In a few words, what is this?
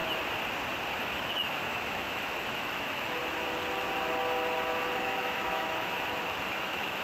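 horn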